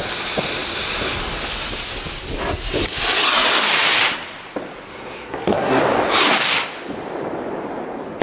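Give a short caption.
Three burst rockets from a Nico firework assortment going off: a long sparking hiss as the fuses and motors light.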